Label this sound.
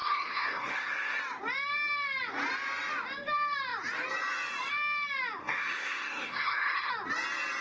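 child voice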